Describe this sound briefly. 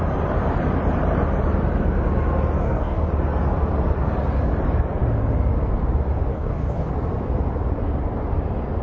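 A steady, even engine rumble.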